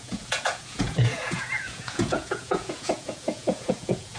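A kitten and puppy scuffling on a bed: soft knocks and a loud thump about a second in, followed by a person's quiet chuckling in short, rapid breaths.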